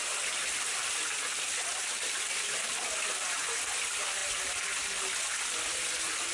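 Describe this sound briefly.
Water gushing steadily out of a hose-fed bucket and splashing into a concrete hatchery tank.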